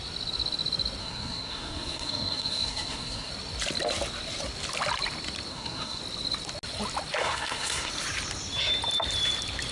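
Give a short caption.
Insects chirring steadily at a high pitch.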